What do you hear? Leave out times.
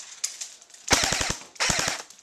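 Airsoft MP5 electric gun with a steel gearbox firing on full automatic.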